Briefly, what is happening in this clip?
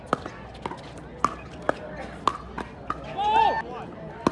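Pickleball paddles striking the plastic ball in a rally.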